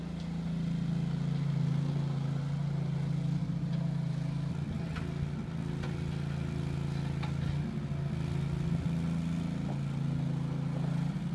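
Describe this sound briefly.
Ramrod 750A stand-on mini skid loader's engine running steadily as the machine is driven about, swelling and easing a little in level.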